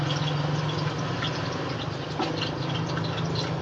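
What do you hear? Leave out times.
Oil sizzling in a wok: a dense, steady crackle over a low hum.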